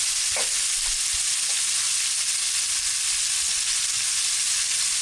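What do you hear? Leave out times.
Bone-in pork chops, garlic and melting butter sizzling steadily in a hot cast-iron skillet, with a few brief scrapes of a utensil pushing the butter around the pan.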